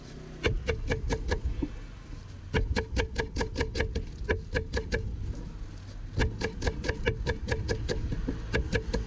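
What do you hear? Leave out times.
Knife chopping fresh parsley on a wooden cutting board.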